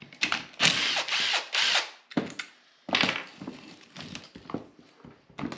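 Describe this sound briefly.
Workbench disassembly of an electric linear actuator.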